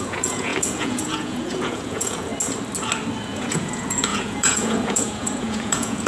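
A steel spoon stirring thick semolina batter in a glass bowl, scraping and clinking against the glass in quick irregular ticks.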